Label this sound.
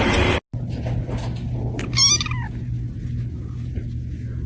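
kitten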